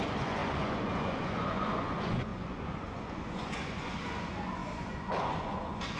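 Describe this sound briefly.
Ice hockey game in a rink: a steady wash of skating, crowd and player voices, broken by four sharp knocks of sticks and puck spread through it.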